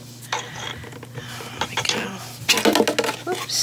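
An empty plastic water bottle clattering against a tabletop in a quick cluster of sharp knocks just before three seconds in, after quieter handling: the light bottle is tipping over.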